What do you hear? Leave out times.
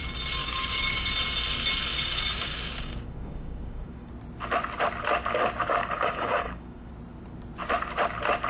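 Dry grains being poured and handled.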